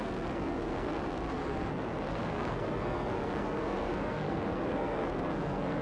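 Atlas V 541 rocket in powered ascent, about twenty seconds after liftoff: its RD-180 main engine and four solid rocket boosters make a steady, deep rumble with no pauses or changes.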